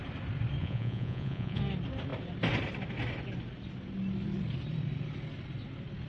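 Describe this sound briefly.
Street traffic: motorcycle and tricycle engines running and passing close by, a steady low rumble that swells and fades.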